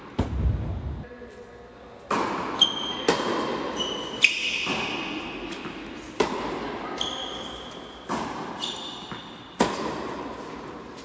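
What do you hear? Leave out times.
Tennis balls being struck by racquets and bouncing on an indoor hard court during several rallies, each hit echoing in the hall, with short high squeaks between many of the hits.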